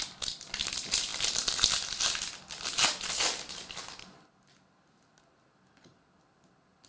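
Foil wrapper of a Panini Mosaic Serie A trading-card pack crinkling as it is torn open and the cards are pulled out, for about four and a half seconds before it stops.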